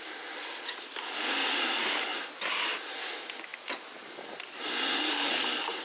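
Close, breathy rustling noises in two spells, with scattered sharp clicks, the sharpest about three and a half seconds in. These are sounds made right at the microphone, not in the scene far off.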